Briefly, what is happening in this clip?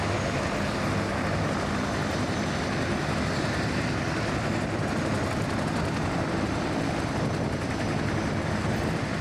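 Several military helicopters' turbine engines running on the ground, with thin rising whines.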